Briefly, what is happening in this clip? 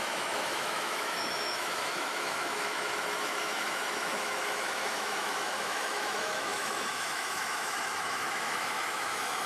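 A steady rushing hiss, its tone slowly sweeping up and down.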